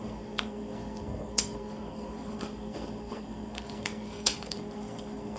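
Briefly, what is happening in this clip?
Scattered soft clicks and crinkles of a plastic freeze-pop sleeve being squeezed and eaten from.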